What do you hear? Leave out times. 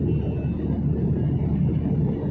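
Steady low rumble of jet airliner cabin noise in cruise: engine and airflow noise heard from a window seat beside the wing.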